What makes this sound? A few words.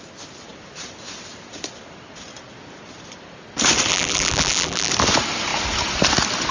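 stream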